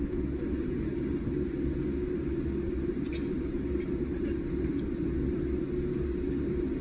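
Airliner cabin noise during takeoff, heard inside the cabin at a window seat over the wing: a steady, loud, low rumble of the jet engines and the airflow, with a couple of faint clicks.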